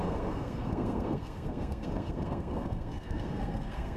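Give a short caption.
Steady wind rushing over the microphone of a GoPro on a moving bicycle, mixed with tyre and road noise.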